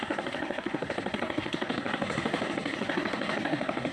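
An engine or motor running with a rapid, even chugging of about ten beats a second, steady throughout.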